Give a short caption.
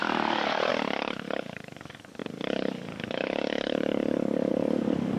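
Dirt bike engine revving as the bike rides over sand, its pitch rising and falling as it accelerates and passes.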